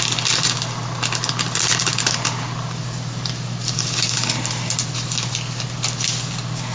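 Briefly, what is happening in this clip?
A small seed packet being handled and picked open, with scattered soft crinkling and rustling at irregular moments.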